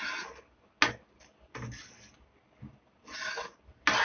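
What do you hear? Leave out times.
Spoon scraping and stirring thick rajma gravy in a kadai, in several short strokes.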